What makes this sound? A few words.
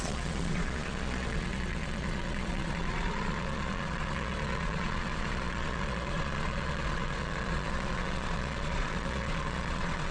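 tractor engine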